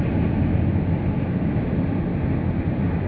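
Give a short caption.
Large container ship passing close by: a loud, steady, deep rumble of its engines and machinery.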